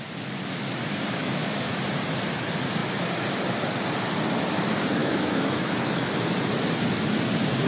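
Rushing water of a creek waterfall at a weir: a steady, dense hiss that swells over the first second and then holds even.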